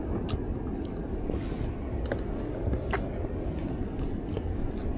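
A person eating pasta: chewing, with a few sharp short clicks, the loudest about two and a half seconds in, over a steady low background noise.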